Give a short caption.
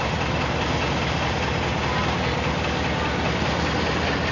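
Long-tail boat engine running steadily, heard from on board the boat.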